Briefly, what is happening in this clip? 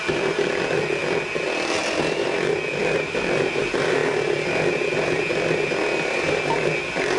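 Electric hand mixer running steadily with a high whine, its beaters mashing boiled potatoes in a metal bowl.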